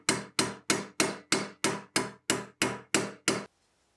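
Metal hammer tapping a steel rivet at the hinge of a cast-iron antique clothes iron, a steady run of about a dozen strikes, roughly three a second, each ringing briefly, stopping about three and a half seconds in.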